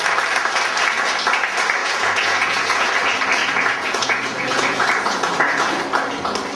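Audience applauding, with a dense patter of many hands clapping.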